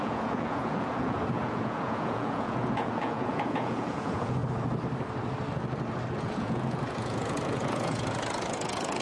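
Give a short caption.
Balder wooden roller coaster train climbing its lift hill: a steady rattling clatter of the cars on the track, with a few sharper clicks now and then.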